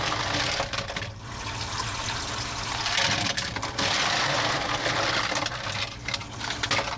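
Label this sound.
ice maker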